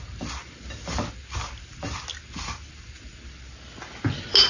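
Fingers rubbing and tossing coarsely ground spice powder in a ceramic bowl: soft gritty rustling strokes, about two or three a second, that stop about three seconds in. A sharp knock follows near the end.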